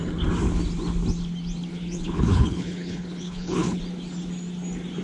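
Electric trolling motor running with a steady low hum as the aluminium boat moves over the water, with a couple of dull knocks partway through.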